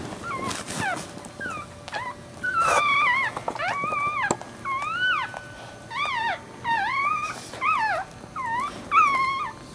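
Newborn Maltese puppies crying in a string of short, high-pitched squeaks, each call rising and falling in pitch, about one or two a second.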